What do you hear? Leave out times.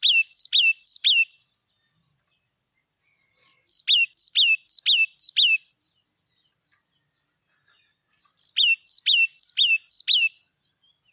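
Yellow-cheeked tit singing.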